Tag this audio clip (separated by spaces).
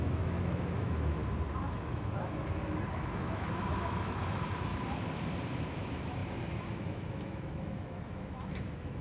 atmospheric binaural cars city field-recording street-noise street-recording